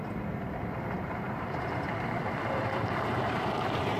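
Pickup truck driving past on a dirt road, its engine and tyres on the gravel growing louder as it comes close.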